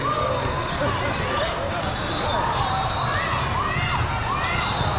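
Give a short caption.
Basketball game in a large echoing hall: a ball bouncing on the court, sneakers squeaking in short chirps, and a steady background of players' and spectators' voices.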